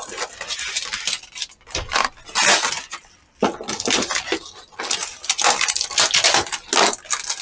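Plastic takeout containers and their wrapping being handled and opened on a table: irregular crinkling and rustling with light clatter, briefly pausing a little before halfway.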